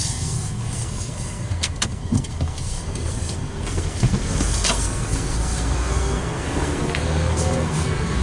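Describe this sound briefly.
Car engine and tyre noise heard from inside the cabin while driving slowly through city streets, a steady low rumble.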